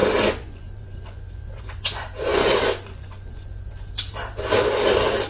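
A person slurping hot and sour glass noodles (suanla fen) up from a bowl of soup, three long slurps about two seconds apart.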